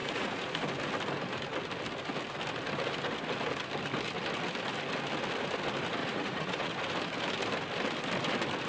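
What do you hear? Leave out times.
Steady rain falling on a surface: an even, unbroken hiss of many drops.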